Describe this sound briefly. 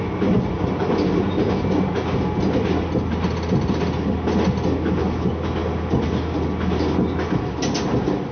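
Single diesel railcar running on the Nagara Railway line, heard from on board: a steady engine drone over wheels clicking across rail joints, with a faint high whine.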